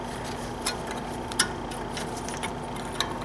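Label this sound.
spring clip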